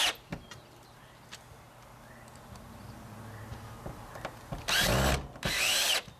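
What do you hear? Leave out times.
Bostitch cordless drill/driver run in four short bursts with a rising whine, the last the longest, with small clicks between. It is driving screws to fasten a freshwater fill hatch to the bus's steel side.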